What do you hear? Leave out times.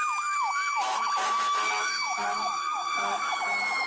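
Fire engine passing with its siren in a fast yelp.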